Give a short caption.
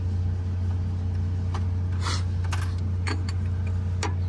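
Steady low hum of running machinery, with scattered light metallic clinks of hand tools working on the engine's injector and valve rocker gear.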